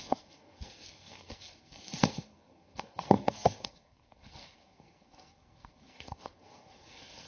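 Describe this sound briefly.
Handling noise on a phone's microphone: fingers and a fuzzy blanket rubbing and tapping against it.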